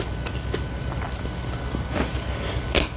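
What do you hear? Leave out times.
A person chewing and biting into a salad of noodles, raw cabbage and other vegetables, with wet mouth smacks and crisp crunches at irregular intervals.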